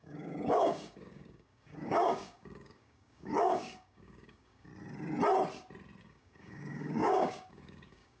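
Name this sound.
dog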